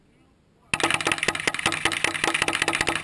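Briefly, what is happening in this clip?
Two handguns fired rapidly together.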